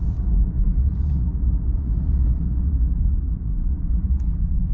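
Steady low rumble of road and drivetrain noise inside the cabin of a Kia Sorento 1.6 T-GDI hybrid while it drives.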